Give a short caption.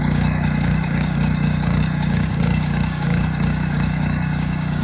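The engine of a WY400B vertical-shaft mini power tiller running steadily under load, its tilling blades churning through soil.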